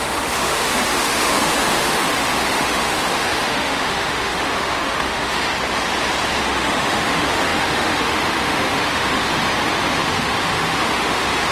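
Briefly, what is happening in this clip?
Hitachi excavator's diesel engine running over the wash of breaking surf.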